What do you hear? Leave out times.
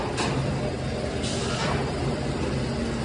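Steady hum and drone of a running PVC pipe extrusion line's motors and machinery.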